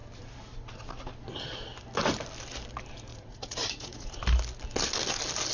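Foil wrapper of a 2018 Topps Tier One baseball-card pack being handled and torn open: faint rustles at first, then steady crinkling and tearing of the foil from about four and a half seconds in, with a dull thump shortly before.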